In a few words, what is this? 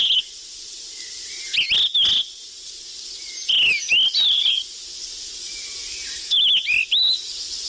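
flycatcher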